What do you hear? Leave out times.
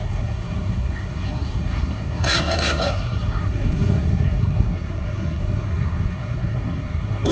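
Classic car engines idling and rumbling low as the cars drive slowly past.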